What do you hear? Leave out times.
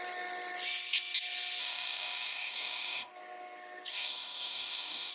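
Cordless drill with a 5/32-inch bit boring through 3/8-inch plywood.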